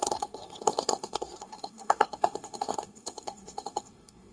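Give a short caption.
Metal fork whisking an oil-and-spice marinade in a small glass bowl.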